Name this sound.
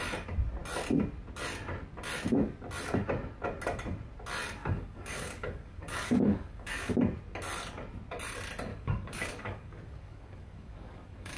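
ratcheting wrench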